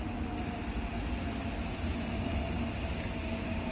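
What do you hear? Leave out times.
Korail Line 3 electric subway train pulling into the station.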